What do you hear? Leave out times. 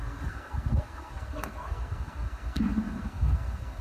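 Bricks knocking together as they are handled and set down.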